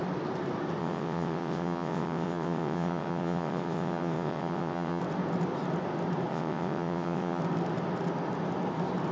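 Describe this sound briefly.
Jet airliner cabin noise at cruise: a steady, unchanging rush of airflow and engines with a constant low hum underneath.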